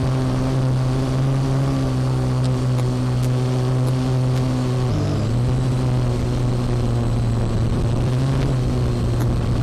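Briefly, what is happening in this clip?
A Parrot AR.Drone quadcopter's electric motors and propellers, very loud from the camera it carries, holding a steady whirring pitch.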